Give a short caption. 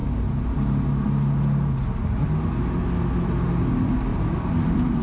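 A Mazda MX-5 NC's four-cylinder engine, heard from inside the cabin, pulling hard on track.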